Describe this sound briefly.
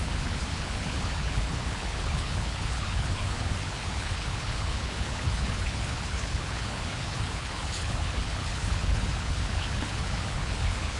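Steady rain falling: an even hiss with scattered small drop ticks and a low rumble underneath.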